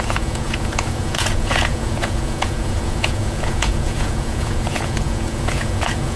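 Plastic Rubik's Cube being turned fast by hand: irregular clicks and rattles of its layers, two of them sharper snaps, over a steady low hum.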